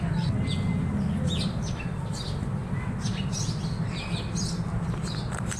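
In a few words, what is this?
bird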